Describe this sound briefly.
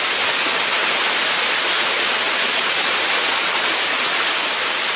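Steady rushing of water.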